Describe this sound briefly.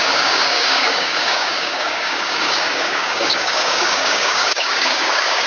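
Water running through narrow stone-lined town canals, a steady rushing babble.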